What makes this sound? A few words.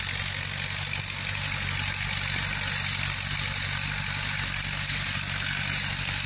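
tractor engine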